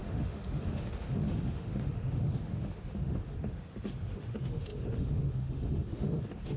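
Outdoor street noise: a loud, uneven low rumble that rises and falls, with scattered light ticks.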